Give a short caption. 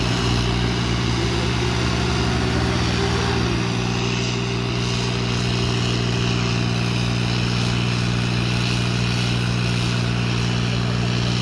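Diesel tractor engines running steadily under heavy load, with a low, even drone as two tractors hitched together pull against each other in a tug-of-war.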